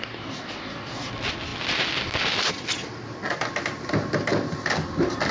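Clear plastic packing bag rustling and crinkling as it is handled. A longer rustle comes about one and a half seconds in, then a run of quick crinkles and light taps.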